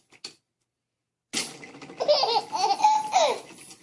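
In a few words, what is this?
baby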